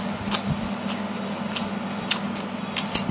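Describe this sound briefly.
Close-up eating sounds: chewing of roasted chicken with many small sharp clicks from mouth and chopsticks, over a steady low hum.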